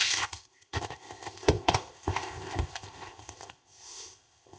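Irregular clicks, taps and rustles of a plastic food container being handled, dying away after about three and a half seconds.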